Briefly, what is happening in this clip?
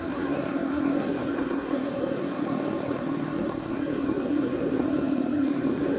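Yamaha TW200's single-cylinder four-stroke engine running as the motorcycle rides along a dirt track at an even pace.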